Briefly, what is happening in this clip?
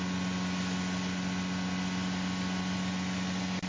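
Elastec All Terrain Vacuum system running at a high, steady speed with a loud, even drone.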